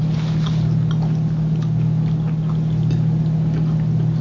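A person chewing a mouthful of Reuben sandwich close to the microphone: faint, irregular wet mouth clicks and smacks over a steady low hum.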